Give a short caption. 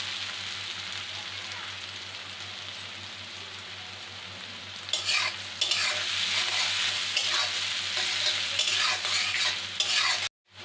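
Chopped onions sizzling in hot oil in a metal karahi, with a spatula scraping and stirring them against the pan.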